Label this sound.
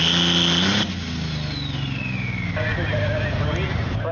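tractor engine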